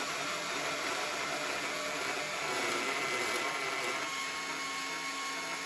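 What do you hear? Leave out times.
HEM Saw 782XL benchtop band saw running and cutting metal, a steady whir and hiss with a hum.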